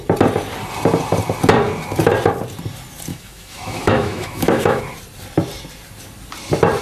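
Hand kneading a stiff bait paste in a glass bowl: irregular knocks and clinks of the hand against the glass, coming in clusters with quieter stretches between.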